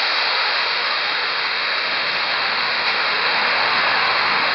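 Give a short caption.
Broad, steady roar of a twin-engine widebody jet airliner that has just passed low overhead on final approach.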